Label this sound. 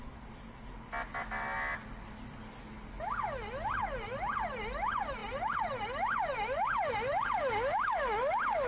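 police siren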